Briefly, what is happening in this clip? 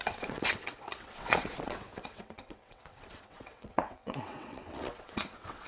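Metal support rods of a folding softbox clicking and knocking against its metal speed ring as they are worked into its pockets.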